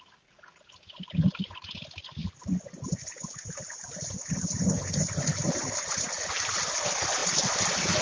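Heavy rain pouring onto a waterlogged road, a hiss that builds steadily louder from about three seconds in. After a near-silent first second, irregular low thuds run under the hiss, the loudest about a second in.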